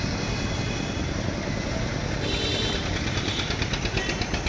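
Street traffic: a steady rumble of motor vehicles and engines running, with faint high tones joining about halfway through.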